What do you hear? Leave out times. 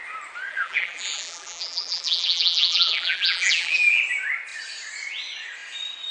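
Small birds chirping and singing.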